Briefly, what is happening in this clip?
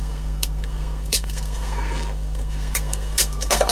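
Hard plastic clicks and clinks as a grey plastic model-kit sprue is handled and parts are snipped from it with side cutters.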